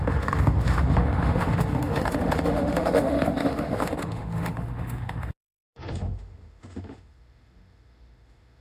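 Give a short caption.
Skateboard wheels rolling over rough asphalt.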